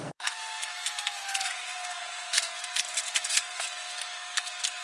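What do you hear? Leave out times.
Bubble wrap crinkling and crackling as it is handled and pulled open, in many small sharp crackles.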